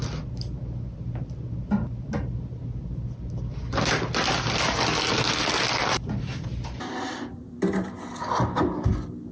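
Kraft-paper bag crinkling and rustling for about two seconds, near the middle, as fried snacks are taken out of it. A few light clicks and knocks follow as they are set on a wire basket and put into an air fryer.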